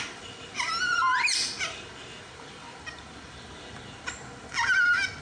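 Newborn baby monkey crying with high-pitched squeals while being bathed. There are three cries: a short one at the start, a longer one rising in pitch about half a second in, and another near the end.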